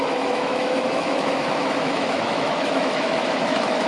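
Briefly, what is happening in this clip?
Electric traction motor of a 5-inch-gauge battery-electric model Class 03 locomotive whining over the noise of its wheels running on the rails.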